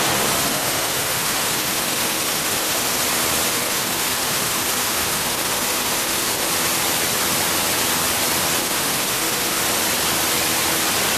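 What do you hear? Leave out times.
Dirt bike engine running at speed, its revs dipping and climbing again a few times, under a heavy wind rush on a handlebar-mounted phone's microphone.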